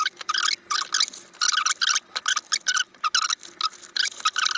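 Rapid, irregular run of short rustles and scrapes as a 1680D nylon sling bag is handled and held open and gear is moved about in it.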